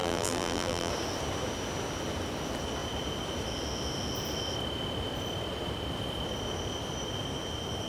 Pedra Bonira, Rio de Janeiro - Small wood at night close to Rio de Janeiro (on the way to Pedra Bonita)
On the way to Pedra Bonita, very close from Rio de Janeiro, the night is arriving, some crickets and a light wind in the trees (with some squeaking wood). A few birds sometimes. Recorded by a MS Setup Schoeps CCM41+CCM8 in Cinela Zephyx Windscreen. Recorder Sound Devices 633.